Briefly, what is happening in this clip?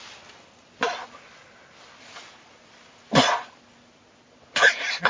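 A man coughing again and again in short fits, choking on the black-powder smoke left in the blind by a flintlock shot.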